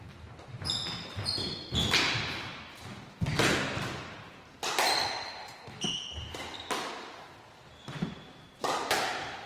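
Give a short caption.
Squash rally.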